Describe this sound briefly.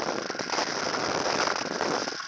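Wind rushing over a hang glider in flight, with scattered small ticks and rattles and a thin steady whistle underneath.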